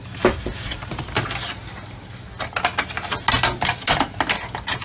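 Injection-moulded plastic model-kit parts (an Airfix 1/24 Hellcat cockpit tub, fuselage half and sprue frame) clicking and knocking together as they are handled and test-fitted. A few single taps come first, then a quick flurry of clicks from about two and a half to four and a half seconds in.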